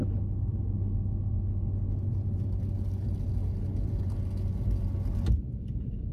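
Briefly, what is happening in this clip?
Steady hum of a parked car running, heard from inside the cabin.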